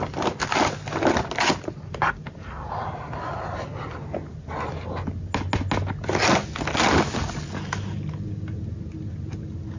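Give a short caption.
Close-up handling of a cardboard candy box over a pile of plastic-wrapped snacks.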